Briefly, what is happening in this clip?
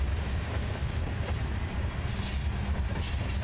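Freight train cars, covered hoppers and boxcars, rolling past: a steady low rumble of wheels on rail, with scattered clacks.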